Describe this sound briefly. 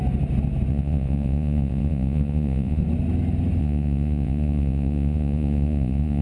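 Formula Offroad buggy's engine running steadily at low revs, heard from inside the open cockpit.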